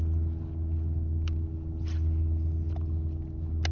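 Steady low hum of the kayak's electric Minn Kota trolling motor, with a few short sharp ticks, the sharpest near the end.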